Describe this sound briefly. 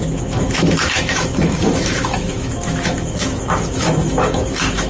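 Vinyl wrap film being handled on a body panel: irregular crinkles, rubs and light clicks as it is pressed down by hand.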